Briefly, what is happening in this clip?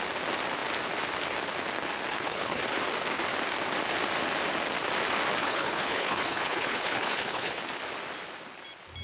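Heavy rain drumming steadily on the fabric of a boat tent.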